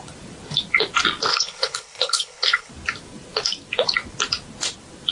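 Ear-wash drops squeezed from a plastic dropper bottle into an ear canal, heard close up: a quick run of wet crackling pops and squishes. It starts about half a second in and dies away about a second before the end.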